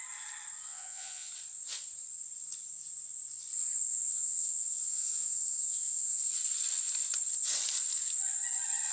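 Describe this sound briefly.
Steady high-pitched drone of insects.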